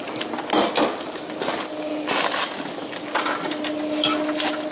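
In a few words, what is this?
cordless drill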